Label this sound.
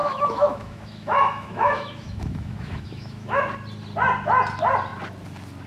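dog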